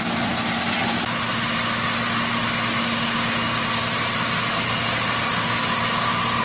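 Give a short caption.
John Deere 6620 combine harvesting corn, its engine and threshing machinery running with a steady hum and whine that grow louder as it comes closer.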